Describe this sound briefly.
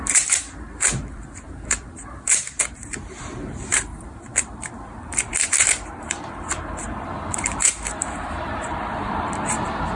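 Yulong V2 Magnetic stickerless speedcube being solved by hand.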